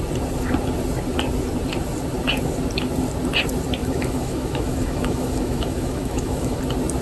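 A cat's rough tongue licking through a person's hair: short rasping, gritty licks with wet lapping, a stroke every half second or so.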